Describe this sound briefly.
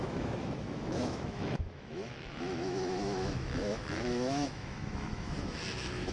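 A motocross racer's single-cylinder engine, heard from a camera mounted on the machine, revving up and down again and again as it accelerates and shifts around the dirt track.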